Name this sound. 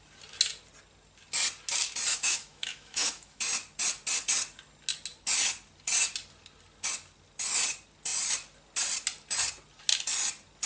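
spray can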